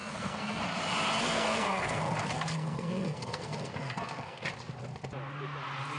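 Rally car on a stage: the engine revs up hard, then comes off the throttle with a run of sharp crackles and pops before pulling again. Tyres squeal near the end.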